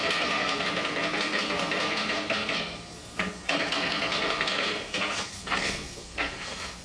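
Metal utensils clattering and scraping rapidly on a flat iron griddle as food is worked on it, with sizzling, over a steady hum. The clatter is continuous at first, drops off about two and a half seconds in, then comes back in several short bursts with brief pauses.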